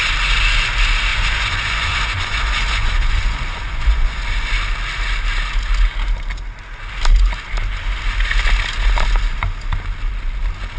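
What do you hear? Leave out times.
Wind rumbling over a helmet-mounted GoPro's microphone as a downhill mountain bike runs fast down a dirt and gravel trail, with tyre crunch and rattles and knocks of the bike over bumps.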